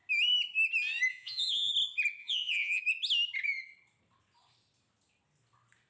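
Oriental magpie-robin (kacer poci) singing a loud run of quick, varied whistled notes that rise and fall, mixed with sharp clicking notes, for about four seconds before stopping.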